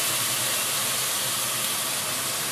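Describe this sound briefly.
Masala paste of onion, garlic and tomato sizzling in oil in a nonstick kadai, a steady hiss: the oil has separated and the masala is fully fried.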